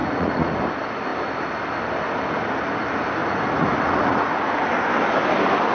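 BNSF diesel-electric freight locomotive approaching slowly at the head of a loaded oil train, a steady running noise that builds toward the end, with a faint steady high whine and a few light knocks.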